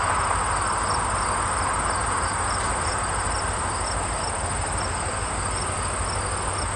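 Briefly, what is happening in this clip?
A steady chorus of insects chirping rapidly, over the low rumble of diesel locomotives.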